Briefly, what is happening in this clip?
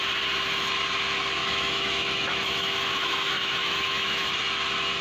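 Sawmill band saw running steadily and cutting rubberwood planks as they are fed through the blade, a continuous rasping saw noise.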